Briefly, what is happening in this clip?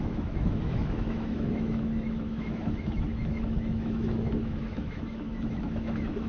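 Outboard motor idling with a steady hum, under wind noise on the microphone and the wash of the sea.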